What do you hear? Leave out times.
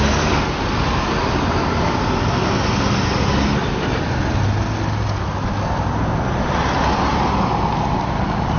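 Street traffic: vehicles running and passing in a steady rumble, swelling as a couple pass close.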